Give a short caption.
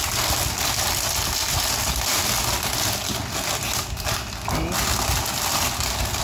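Plastic bread bag crinkling and rustling as burger buns are pulled out of it and set down, a continual crackly rustle of many small sharp crackles.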